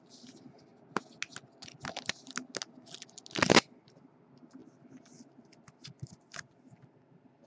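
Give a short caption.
Clear plastic card sleeve and rigid plastic card holder being handled as a trading card is slid into them: irregular scratchy rustles and small clicks.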